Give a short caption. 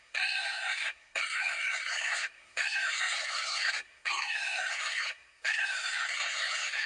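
Mouth-blown fox call (predator call) imitating a distressed woodpecker.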